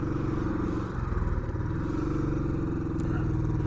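Royal Enfield Classic 500's single-cylinder engine running at low revs while the bike is taken slowly through a tight turn. There is a brief dip in level about a second in.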